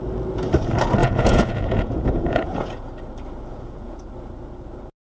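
Car crash heard from inside the crashing car through its dashcam: about half a second in comes a rapid series of loud impacts and crunching metal lasting about two seconds, over road and engine noise. The noise then settles lower and cuts off suddenly near the end.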